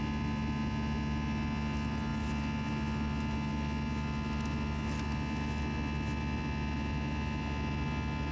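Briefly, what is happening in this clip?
Airbus A321 jet engines running steadily during the climb after takeoff, heard inside the cabin over the wing: a constant low rumble of air noise with a set of steady engine tones over it.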